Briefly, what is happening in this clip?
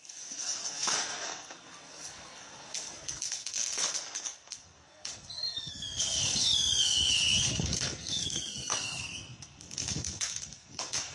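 Small fireworks going off.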